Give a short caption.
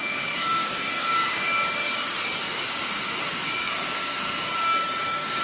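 Small handheld battery-powered fan running steadily: a faint whir of air with a thin, high motor whine that wavers on and off.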